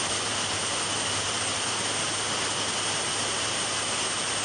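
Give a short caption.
Steady hiss of quiet outdoor ambience with faint, unchanging high-pitched bands and no distinct events.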